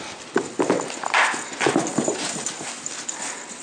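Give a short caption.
Kittens scampering and pouncing on carpet.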